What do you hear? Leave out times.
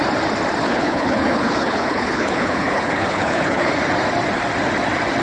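Steady road traffic noise at rush hour, an even wash with no single vehicle standing out.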